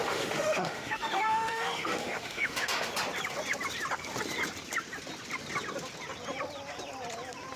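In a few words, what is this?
chicken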